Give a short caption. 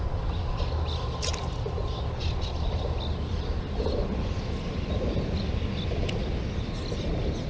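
Barn swallows twittering as they fly overhead: many short, high chirps throughout, over a steady low rumble.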